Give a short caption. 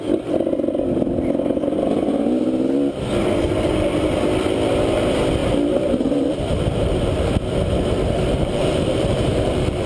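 Enduro motorcycle engine running hard on a dirt trail, its pitch rising and falling over and over as the throttle is worked and gears change, heard close up with a rough rumble underneath.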